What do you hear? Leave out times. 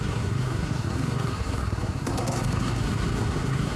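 Gasoline engine of a 3400-watt inverter generator running just after a pull start.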